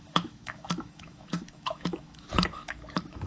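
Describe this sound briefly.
Motor oil glugging out of a 5-litre jug into an engine oil funnel.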